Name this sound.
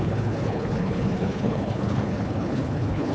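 truck engine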